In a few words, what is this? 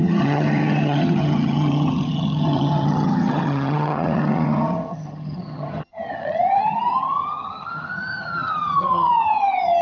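rally car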